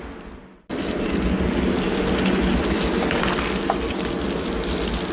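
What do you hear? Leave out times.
Plastic-gloved hands shredding pulled pork in a disposable aluminium foil pan: wet tearing and crackling of the meat with crinkling of gloves and foil, over a steady low hum.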